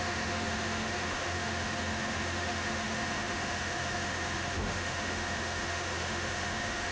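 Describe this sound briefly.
A 2004 Chevy Cavalier's 2.2 L Ecotec inline-four just after starting.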